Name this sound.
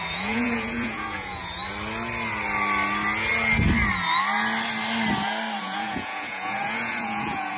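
RC airplane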